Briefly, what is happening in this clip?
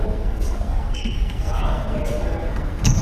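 Badminton rally: rackets striking a shuttlecock again and again at irregular intervals, sharp hits ringing in a large hall, with footsteps on the wooden court and voices from around the hall.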